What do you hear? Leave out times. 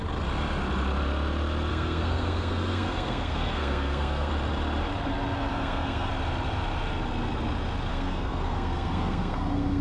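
Motorcycle riding with its engine running under rushing wind noise; as the bike slows down.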